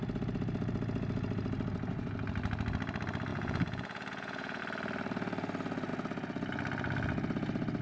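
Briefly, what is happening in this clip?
Single-cylinder diesel engine of a Kubota ZT155 walking tractor running steadily while it pulls a loaded trailer through mud.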